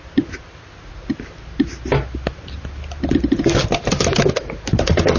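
Typing on a computer keyboard: a few scattered key clicks, then two quick runs of keystrokes about three and four and a half seconds in.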